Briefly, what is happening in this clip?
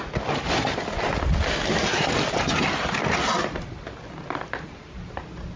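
Old paper catalogues and loose documents rustling and crinkling as they are handled and leafed through, with scattered clicks.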